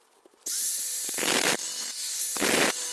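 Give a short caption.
Rust being scrubbed off a steel handsaw blade by hand with a sanding block and abrasive stone, in several stretches of steady rubbing.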